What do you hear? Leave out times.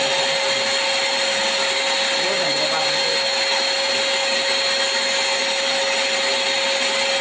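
Vacuum cleaner running steadily with a constant whine, its hose drawn on the clogged drain of a split-type air conditioner's indoor unit to suck out the blockage.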